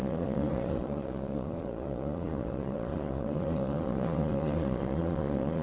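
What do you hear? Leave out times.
Semi-truck's diesel engine and road noise heard inside the cab while cruising at highway speed.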